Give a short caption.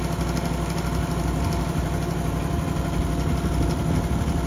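Engine of a homemade band sawmill running steadily while the blade saws a hemlock cant.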